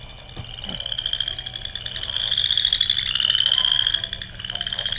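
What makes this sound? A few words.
frog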